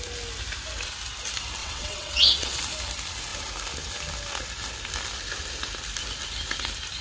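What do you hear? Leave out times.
Butterflied matrinxã fish sizzling steadily on a charcoal grill.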